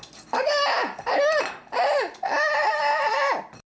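A person's voice crying out in a run of about five high, arching yells, each rising and then falling in pitch. They cut off abruptly near the end.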